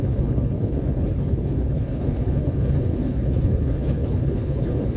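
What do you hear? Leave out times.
Steady low rumble of an airliner's cabin as the jet taxis on the ground, with a faint steady high tone running through it.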